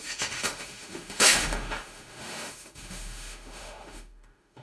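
Styrofoam packing blocks rubbing and scraping against a cardboard box as they are pulled out, with the loudest scrape about one and a half seconds in.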